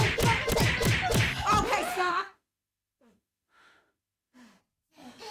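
Loud scuffle of shouting voices with sharp hits that cuts off suddenly about two seconds in, followed by a few short, faint breaths.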